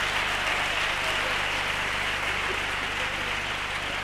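Audience applauding steadily, the clapping easing off slightly toward the end.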